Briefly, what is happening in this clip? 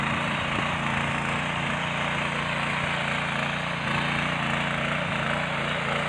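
Walk-behind power tiller (mini rotary cultivator) running steadily under load, its small engine holding a constant pitch as the tines churn through wet soil.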